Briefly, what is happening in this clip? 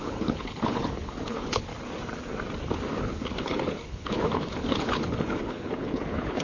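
Mountain bike rolling over a rocky dirt trail: tyres crunching on loose stones and dirt, with frequent short clicks and knocks from the bike rattling over the rocks.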